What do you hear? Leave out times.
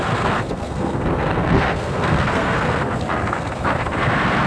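Loud, steady wind rush buffeting the microphone of a camera riding on a small electric RC foam airplane in flight, with the plane's motor and propeller running under it.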